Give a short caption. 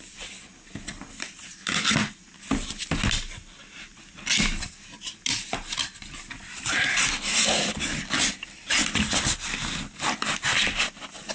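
Cardboard box being opened and handled by hand: the lid and sides scraping and rustling, with several sharp knocks, as a fabric-covered hard carry case is drawn out of it.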